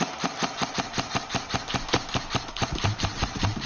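Airsoft rifle firing a long, rapid string of shots, about seven or eight sharp clicks a second, starting just after the beginning.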